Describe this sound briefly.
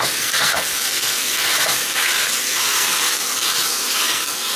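Raw meatloaf mixture sizzling in a preheated cast iron frying pan while hands press and pat it flat.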